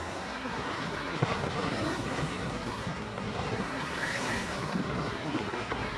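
Sea waves washing against shore rocks, a steady rushing noise, with wind buffeting the microphone.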